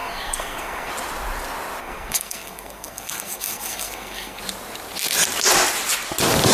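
Acoustic insulation being handled and fitted into the door cavity: mostly quiet at first, then about five seconds in a few sharp crisp rustling snips, followed by a softer steady rustle.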